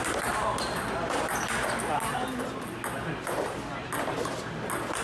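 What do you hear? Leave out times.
Table tennis ball clicking back and forth between paddles and table in rallies, many quick hits throughout, with voices chattering in the background.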